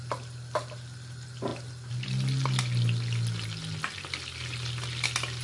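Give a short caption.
Desi ghee frying in a non-stick pan with scattered pops.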